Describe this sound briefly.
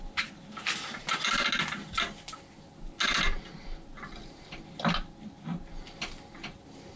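Scattered light clicks and short rattles of metal parts as the rear wheel of an e-scooter is worked by hand into its mounting plates.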